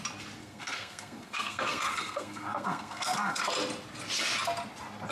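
Metal clinking and scraping as the exhaust manifold and its washers and nuts are handled on the studs of a VW T5 1.9 TDI's cylinder head. Irregular light clinks, the loudest a little past four seconds in.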